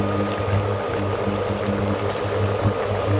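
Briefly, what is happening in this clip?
Thick chicken gravy bubbling hard in a pot on an induction cooktop, a steady bubbling hiss. Underneath runs a low hum that keeps cutting in and out.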